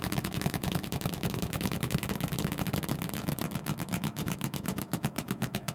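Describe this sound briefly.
Feathers flapping fast and close, a continuous rapid rattle of small clicks over a low rumble, swelling and fading in waves.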